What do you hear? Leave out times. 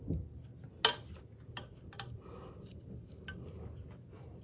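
Kitchen tongs clicking and knocking against a stainless-steel pot and a ceramic dish as pieces of cooked chicken are lifted out and laid down. The clacks are scattered and irregular.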